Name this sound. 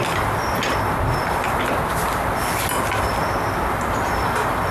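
hand tools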